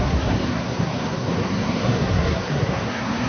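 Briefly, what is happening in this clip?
A river in flood rushing and churning over falls and rapids.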